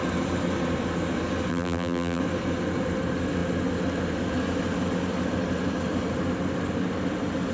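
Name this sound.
combine harvester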